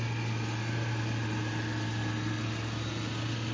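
Kubota DC105X rice combine harvester's diesel engine running with a steady, unchanging drone as the tracked machine drives and turns.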